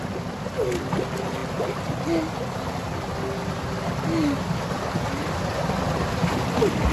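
Shallow water rushing steadily down a concrete channel, with a few faint short vocal sounds from a child.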